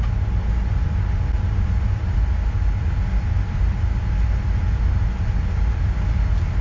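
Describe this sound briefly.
Loud, steady low rumble inside a moving vehicle, with a faint steady hum above it.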